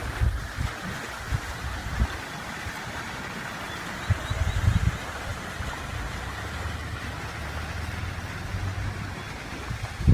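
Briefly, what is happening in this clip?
Water running steadily, a constant wash of splashing.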